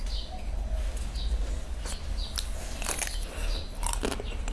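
Biting into and chewing a chocolate-coated ice cream bar with a coconut-flecked coating. Its hard shell cracks in a run of sharp crunches from about two seconds in, over a steady low hum.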